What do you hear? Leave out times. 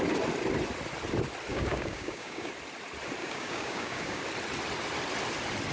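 Strong wind gusting through trees during heavy rain, a steady rushing noise.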